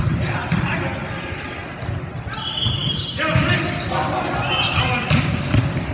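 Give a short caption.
Volleyball rally on a hardwood gym court: a string of sharp smacks as hands hit the ball and the ball strikes the floor.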